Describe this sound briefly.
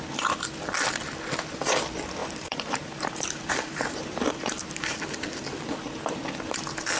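Eating sounds: repeated bites into slices of whole-wheat toast covered in spreads, crunching, with chewing in between.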